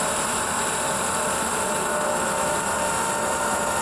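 Blade 230S V2 electric RC helicopter running on its pad before lift-off: a steady brushless-motor whine with rotor hiss.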